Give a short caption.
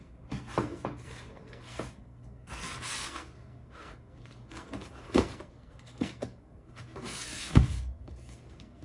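A cardboard parcel being cut open and unpacked: a blade slicing packing tape, with bursts of cardboard rubbing and scraping. Several sharp knocks are heard along the way, and a hard plastic carry case is lifted out.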